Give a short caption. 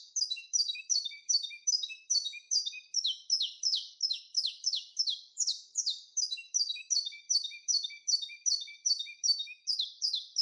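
Saffron finch singing: fast, high-pitched chips and trills run together in repeated phrases.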